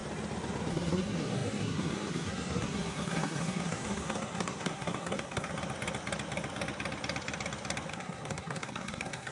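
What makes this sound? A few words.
vehicle engine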